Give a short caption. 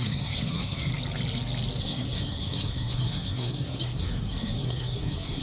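Water from a small circulation pump's tube splashing and trickling into a glass bowl over a steady low pump hum.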